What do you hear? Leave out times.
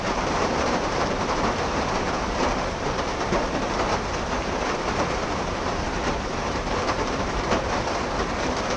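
Steady outdoor background noise: an even, constant rushing hiss and rumble with no distinct calls, steps or other events.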